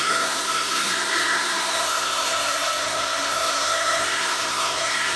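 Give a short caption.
Dongcheng electric plunge router running and cutting a slot in a wooden board.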